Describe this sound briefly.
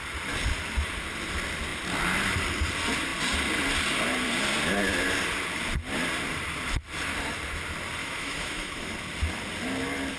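Motocross bike engine revving up and falling back again and again as it is ridden hard round a dirt track, heard from the rider's helmet camera with wind noise on the microphone. A few sharp knocks stand out.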